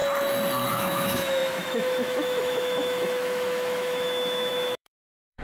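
Vacuum cleaner running, with a puppy's tongue held in the hose nozzle: a steady suction whine and rush that dips slightly in pitch about one and a half seconds in. It cuts off suddenly about four and a half seconds in.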